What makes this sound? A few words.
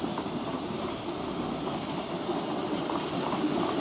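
steam locomotive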